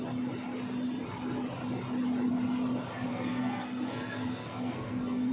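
A motor running steadily while a fuel tanker truck is being loaded: a low, even hum that wavers a little in strength.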